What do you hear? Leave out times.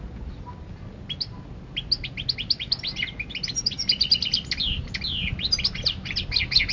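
European goldfinch singing.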